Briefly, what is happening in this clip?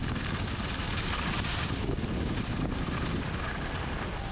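Wind buffeting the microphone during a fast downhill ski run, a loud steady rush with heavy low rumble, mixed with the hiss and scrape of skis sliding over snow.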